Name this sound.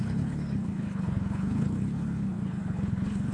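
car engine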